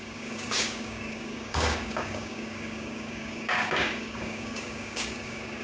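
Plastic knocks and clicks from handling a microwave's removed front control panel and setting it and a screwdriver down on a workbench: a handful of short knocks, the loudest about two seconds in with a dull thump, over a faint steady hum.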